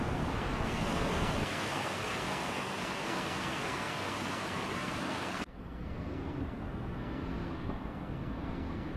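Heavy surf and wind noise from waves breaking over rocks. A bit over halfway through it cuts off abruptly to a quieter low rumble with faint tones that waver up and down slowly.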